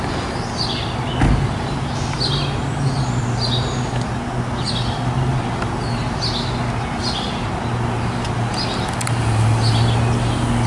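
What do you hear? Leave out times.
Small birds chirping in quick, repeated short calls over a steady low hum of distant traffic.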